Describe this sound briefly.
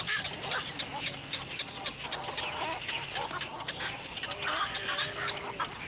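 Birds calling.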